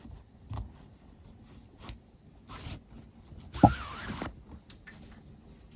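Nylon paracord rustling and rasping as it is handled and drawn through macramé knots by hand, with a few faint ticks. About three and a half seconds in comes a sharp click, the loudest sound, followed by about half a second of rasping as a cord is pulled tight.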